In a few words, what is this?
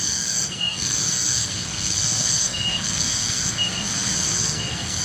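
insect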